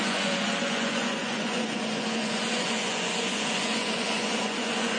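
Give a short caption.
A motor running steadily, with an unchanging low hum and hiss.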